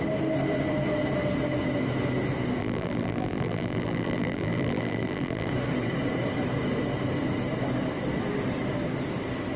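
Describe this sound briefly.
Southeastern electric multiple-unit train running into the platform and braking.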